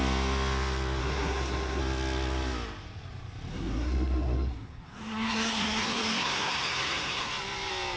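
Side-by-side UTV engines under throttle on a sand hill climb. The Polaris General's 1000cc engine holds a steady high note that cuts off about two and a half seconds in, then comes back briefly. From about five and a half seconds in another engine runs with a slowly falling note.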